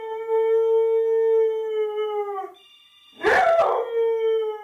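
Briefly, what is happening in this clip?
Dog howling at a ringing telephone.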